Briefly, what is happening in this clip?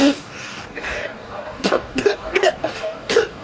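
A woman coughing and sputtering after a swig of beer she dislikes.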